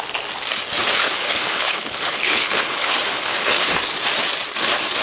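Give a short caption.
Thin clear plastic bag crinkling and crackling as hands open it and rummage through it, continuous.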